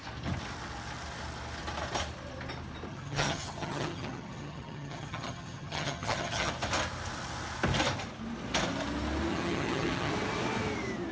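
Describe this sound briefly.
Automated side-loader garbage truck powered by compressed natural gas, working its hydraulic arm.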